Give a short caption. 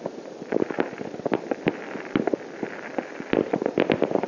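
Distant fireworks going off from many places at once.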